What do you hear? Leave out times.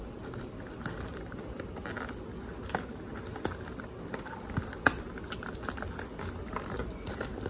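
Scattered clicks, taps and rustles of a trading-card box and its packaging being handled on a glass counter.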